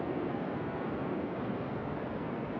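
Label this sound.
radio receiver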